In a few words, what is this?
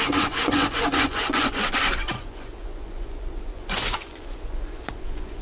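hand saw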